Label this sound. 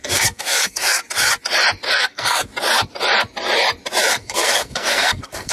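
file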